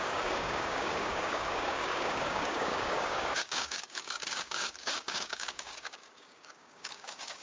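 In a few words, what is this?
stream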